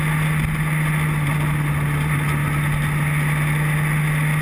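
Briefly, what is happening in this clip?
Motorcycle engine running steadily at cruising speed with wind rush over the microphone.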